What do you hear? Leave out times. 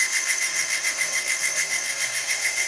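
12 V DC linear actuator's electric motor and gearbox running as the rod retracts.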